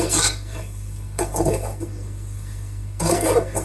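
A mixing utensil scraping and rubbing through thick egg batter in a mixing bowl as dry ingredients are folded in from the bottom up: three soft scrapes about a second and a half apart.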